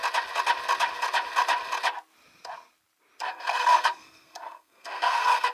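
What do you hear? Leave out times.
Kawasaki KLX 140's electric starter cranking the engine in five attempts, one long and four short, with a steady whine and no firing. The engine won't catch; the owner blames a weakening battery and a flooded carburettor.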